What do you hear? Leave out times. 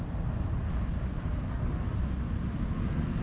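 Steady outdoor city noise: a low, even rumble of road traffic, with faint distant voices.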